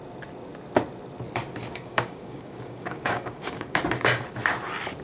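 Clear plastic clamshell packaging of RAM modules being cut and pried open by hand: irregular sharp plastic clicks and crackles, a few at first and coming thick and fast in the second half.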